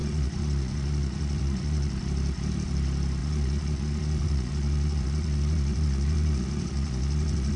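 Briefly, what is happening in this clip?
2023 Yamaha MT-09's inline three-cylinder engine, breathing through a de-catted Two Brothers full exhaust, idling steadily on a cold start after a brief flare as it catches.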